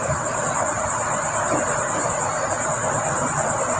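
Crickets trilling steadily: a constant high-pitched, finely pulsing chirr with no break, heard faintly under room hiss.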